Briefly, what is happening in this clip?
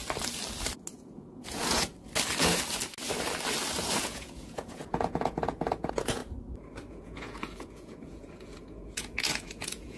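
Hands handling a plastic pencil box, with its lids and compartments clicking and snapping and its plastic scraping and rattling in scattered bursts.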